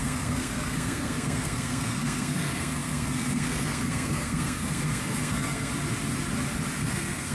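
Heavy military vehicles driving past, their engines giving a steady, loud low rumble.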